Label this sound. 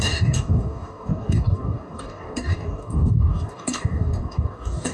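cutlery on plate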